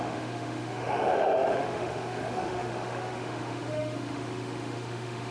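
Diver breathing underwater through a full-face mask regulator, with a surge of exhaled bubbles about one and a half seconds in, over a steady low hum.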